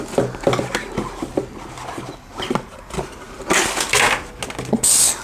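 Handling noise as a plastic gaming headset is lifted out of its cardboard packaging insert: a run of small clicks and knocks, then a few louder rustles of the packaging about four and five seconds in.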